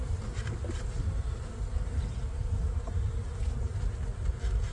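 Honey bees humming steadily around an open hive, with a few faint clicks as wooden frames are handled.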